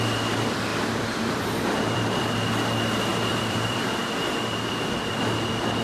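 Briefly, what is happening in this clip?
A New York City Subway R160 train running past the platform: a steady rumble of wheels on rail with a low motor hum.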